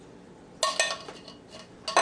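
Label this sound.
cooking pot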